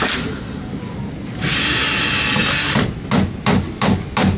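Cordless drill drilling into wood in two runs, the second about a second and a half long, followed by six short sharp bursts at about three a second near the end.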